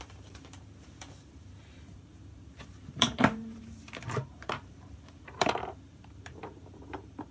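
Small clicks and knocks of objects being handled on a tabletop, with two louder knocks about 3.1 and 5.5 seconds in, the first leaving a short ringing tone.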